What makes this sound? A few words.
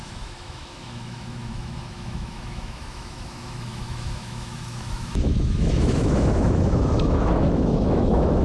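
wind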